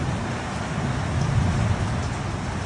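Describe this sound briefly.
Heavy hail and rain storm pouring down, a steady hiss with scattered sharp ticks of hailstones striking.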